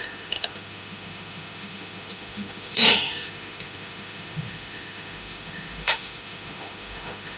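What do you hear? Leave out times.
Three sharp clicks while the Z axis of a 3018 Pro mini CNC is jogged down step by step.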